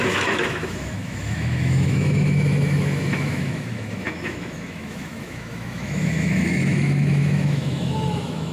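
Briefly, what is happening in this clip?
Diesel engine of a heavy wheel loader with a log grapple, revving up and down repeatedly as it works.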